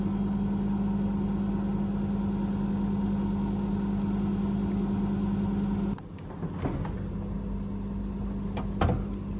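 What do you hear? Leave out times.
Microwave oven running with a steady, even hum while reheating food.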